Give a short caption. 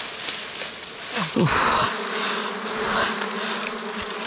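A swarm of wild honeybees buzzing steadily around their comb as it is cut from a bush.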